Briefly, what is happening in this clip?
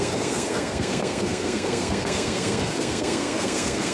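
Lilac limited express train heard from inside the carriage, running steadily along the line, with irregular clicks and clacks of the wheels over the rail joints.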